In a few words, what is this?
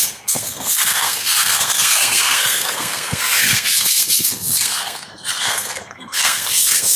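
brush scrubbing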